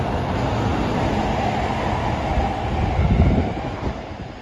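Osaka Metro Tanimachi Line 22 series subway train passing through the station without stopping, a steady rumble of wheels and running gear. It peaks about three and a half seconds in as the last car goes by, then fades as the train enters the tunnel.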